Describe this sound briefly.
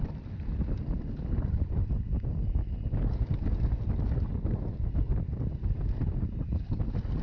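Wind buffeting the microphone of a camera riding on a downhill mountain bike at speed, over a steady low rumble of tyres on a dirt trail. Frequent clatter and knocks run through it from the bike's chain, frame and suspension over the rough ground.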